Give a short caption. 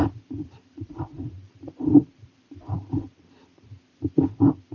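Parker 45 fountain pen nib scratching across notebook paper in short, irregular strokes as Korean characters are handwritten, with brief pauses between letters. A faint steady low hum runs underneath.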